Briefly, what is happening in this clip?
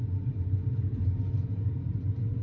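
AKN VTA diesel railcar running under way, a steady low rumble with faint whining tones that rise slowly in pitch as it gathers speed.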